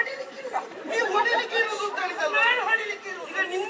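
Speech: a man talking in a stage dialogue.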